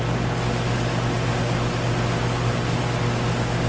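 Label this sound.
air conditioner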